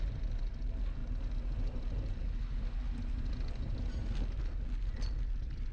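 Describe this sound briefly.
A bicycle rolling along, picked up by a camera on the bike: a steady low rumble of tyres and wind on the microphone, with scattered rattling clicks as the wheels run from asphalt onto cobblestones.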